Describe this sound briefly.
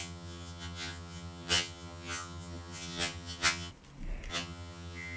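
Close-miked clicks, taps and light crinkles of fast-food packaging being handled as a chicken nugget is picked out of its cardboard box and dipped in a small plastic sauce cup. There are about half a dozen sharp clicks and a couple of soft low thumps, over a faint steady hum.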